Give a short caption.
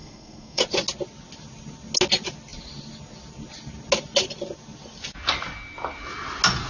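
A metal spoon clinking and tapping against a glass bowl and a steel portafilter as extra-fine ground coffee is scooped into the basket: scattered sharp clinks.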